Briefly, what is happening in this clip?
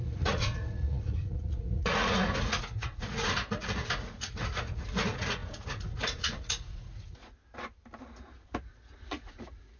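Wood fire in a metal barrel stove.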